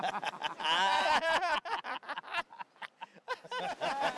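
A man laughing hard in quick bursts, with a long high-pitched stretch of laughter about a second in.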